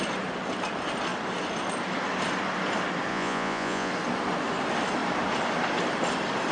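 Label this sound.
freight train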